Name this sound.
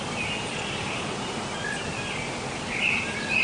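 geese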